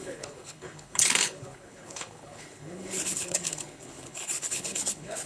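Rubbing and scraping on a phone's metal midframe as it is cleaned of old adhesive and dust, with a short sharp burst of noise about a second in and quick rhythmic scratchy strokes through the second half.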